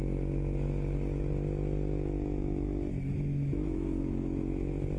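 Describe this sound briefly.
Suzuki GSX-R125's single-cylinder engine through an aftermarket muffler, heard from on board while riding. The engine pitch rises and drops repeatedly as the bike is shifted and throttled.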